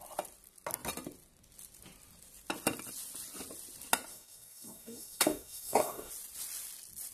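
Spatula scraping and knocking against a metal pot and a ceramic plate while sticky cooked glutinous rice is scooped out of the pot, with a series of sharp, irregular knocks.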